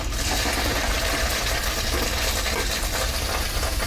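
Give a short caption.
Paneer cubes sliding into hot oil in a kadhai and sizzling as they fry.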